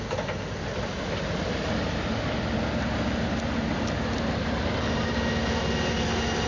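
A heavy-haul MAN truck rig passes slowly: diesel engines drone and the tyres of a red many-axle modular trailer rumble under a large boat hull. The sound grows a little louder toward the end, and a thin steady whine joins about four and a half seconds in.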